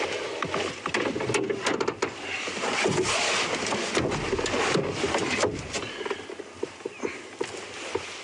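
Rustling and scraping with scattered clicks and taps as pieces of dry marula bark are handled and set down on a vehicle's dashboard.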